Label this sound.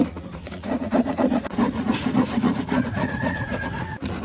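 rasping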